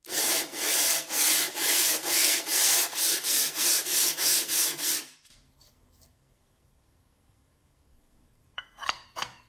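A cast metal gearbox cover rubbed back and forth by hand on sandpaper laid flat, in an even rasping rhythm of about two to three strokes a second. It is flattening the cover's mating face so that it closes better against the housing. A few light clicks come near the end.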